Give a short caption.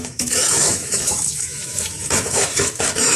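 A steel spoon stirring thick saag (cooked mustard greens) in a pressure cooker pot, scraping and knocking against the metal sides in repeated, irregular strokes.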